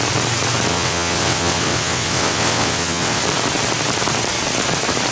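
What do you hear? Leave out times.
Heavy rain falling steadily on forest leaves, a continuous even hiss.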